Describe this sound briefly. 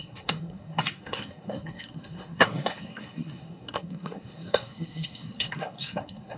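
Snow crab leg shells being cracked and snapped apart by hand, with the wet clicks and smacks of eating crab meat close to the microphone: an irregular string of sharp cracks and clicks.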